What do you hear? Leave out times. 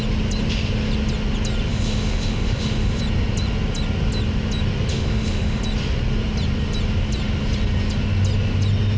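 American robin nestlings begging.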